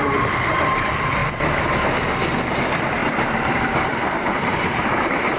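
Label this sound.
train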